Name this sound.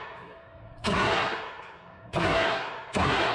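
rifle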